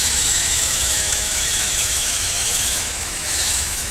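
Raw potato being sliced thin on a boti, a fixed upright kitchen blade: a steady high scraping hiss as the potato is drawn through the blade.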